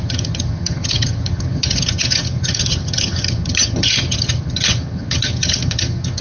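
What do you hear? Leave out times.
Plastic parts of a Transformers Generations Skullgrin action figure clicking and rattling as they are handled and pegged together: many small, irregular clicks over a low steady hum.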